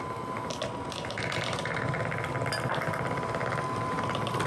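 Electric hand mixer running steadily, its beaters whipping butter frosting in a ceramic bowl as powdered sugar is added. There is a constant motor whine and a fast rattle of the beaters, busiest in the middle.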